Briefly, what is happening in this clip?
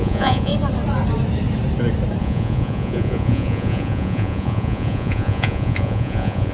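Steady low restaurant rumble with background voices, and a few sharp metal clinks as rice is served from a steel bowl onto a plate.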